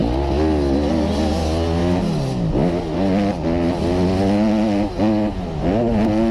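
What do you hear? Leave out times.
Motocross bike engine heard up close from a camera on the bike, its revs rising and falling over and over as the rider accelerates and shifts around the dirt track.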